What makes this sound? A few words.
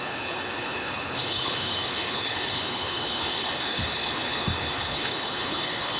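electrical hum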